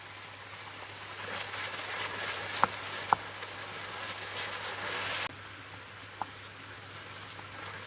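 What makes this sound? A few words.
frying food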